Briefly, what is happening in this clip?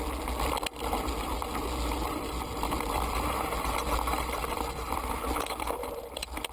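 Mountain bike riding over dirt and gravel singletrack: a steady low rumble of wind and tyre noise, with frequent sharp clicks and knocks as the bike jolts over rocks and bumps.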